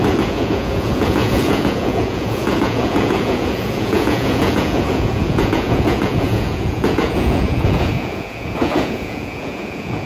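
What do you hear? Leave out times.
A 14-car 285 series sleeper electric train passing through a station without stopping, its wheels clattering rhythmically over the rail joints.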